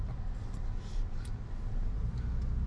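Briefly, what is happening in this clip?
Steady low rumble of road and drivetrain noise inside a Toyota Tundra pickup's cab as it drives slowly along a dirt trail, with a few faint light knocks.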